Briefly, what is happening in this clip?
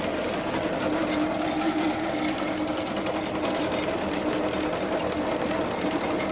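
Sonalika 750 tractor's diesel engine running steadily under load, driving a chain trencher that digs a pipeline trench through the soil, with a fast continuous rattle from the digging machinery.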